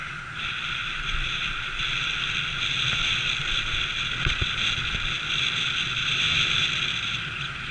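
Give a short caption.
Steady wind and road noise rushing over the microphone of a camera riding along a street.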